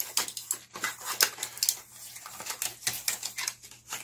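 Plastic-and-foil blister strips of capsules being handled and flexed in the hand: a run of irregular light clicks and crackles.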